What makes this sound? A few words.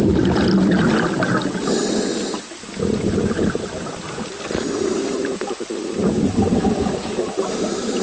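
scuba regulator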